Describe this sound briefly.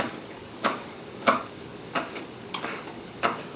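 Chef's knife chopping chives on a wooden cutting board.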